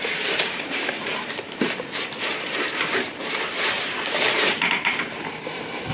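Soft rustling and crinkling of leaf-wrapped rice dumplings and their cotton strings being handled and gathered into a bundle, with small clicks here and there, busiest about four seconds in.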